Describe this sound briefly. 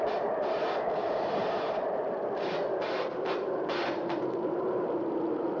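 Hurricane wind and rain blowing hard in a steady rushing noise.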